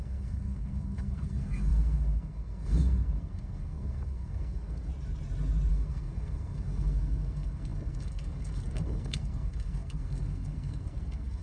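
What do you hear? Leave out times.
Engine and road rumble heard from inside a truck cab while driving, steady and low, swelling a little now and then.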